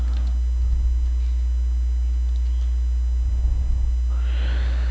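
Steady low electrical mains hum in the recording, with a few faint keyboard taps as text is typed.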